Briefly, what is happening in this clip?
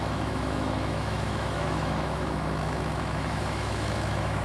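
Quadcopter camera drone's motors and propellers running with a steady, even hum.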